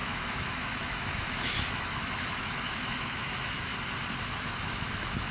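A car engine idles steadily close by, with a brief hiss about one and a half seconds in.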